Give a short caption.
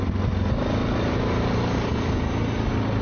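Yamaha Grizzly 660 ATV's single-cylinder four-stroke engine running steadily under way, with rushing road and wind noise.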